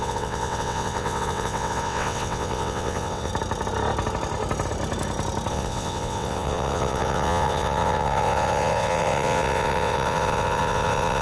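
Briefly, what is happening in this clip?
Yamaha PW50's small single-cylinder two-stroke engine running under a rider.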